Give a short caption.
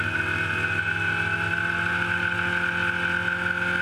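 Trophylite desert race truck's engine running hard at speed, its note dipping and climbing back a few times, with a steady high whine over it.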